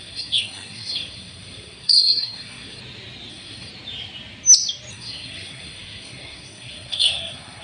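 Sulawesi myna (raja perling) giving loud, sharp, very short calls, two of them about two seconds and nearly five seconds in, with softer chirps in between.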